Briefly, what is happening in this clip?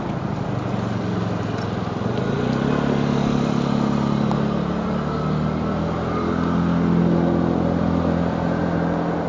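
A motor engine drones steadily.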